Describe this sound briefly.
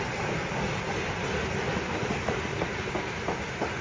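Freight wagons rolling past with a steady rumble and the clickety-clack of their wheels over the rail joints.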